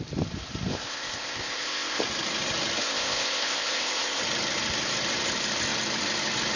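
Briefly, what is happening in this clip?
Toyota Corolla Verso's four-cylinder VVT-i petrol engine idling steadily, heard close up over the open engine bay.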